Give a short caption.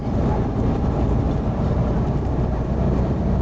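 Dennis Arrow double-decker bus's diesel engine thrashing hard under load, heard from inside the bus.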